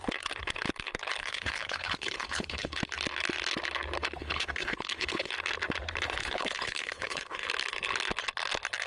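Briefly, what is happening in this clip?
Handling noise from a GoPro strapped to a dog that is running and tumbling: a dense, continuous clatter of knocks and clicks as the camera mount jolts and rubs, over a steady rushing noise.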